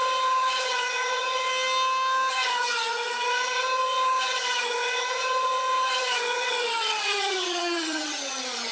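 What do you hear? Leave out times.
Small corded electric hand planer running with a steady high whine.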